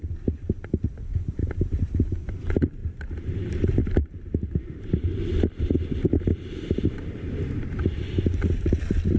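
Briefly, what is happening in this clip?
Wind buffeting the microphone of an action camera carried by a skier moving fast through deep powder: a loud, rough low rumble with a hiss of skis cutting through snow.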